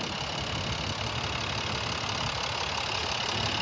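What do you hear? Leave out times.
International DT466 inline-six diesel in a 2005 International 4400 dump truck, idling steadily, with a steady high whine over the engine.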